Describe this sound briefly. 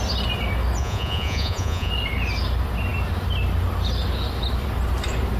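Small birds chirping faintly.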